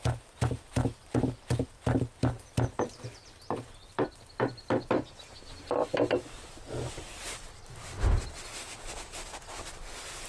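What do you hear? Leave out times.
Wooden pestle pounding shelled pistachios in a wooden mortar.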